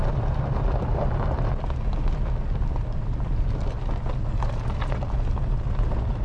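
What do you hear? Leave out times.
Toyota Tundra pickup driving on a gravel road.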